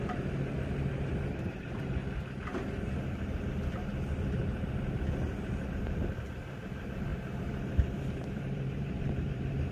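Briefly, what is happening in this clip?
Flatbed tow truck's engine running steadily at a constant low pitch while its winch draws a car up onto the tilted bed, with a few light clicks.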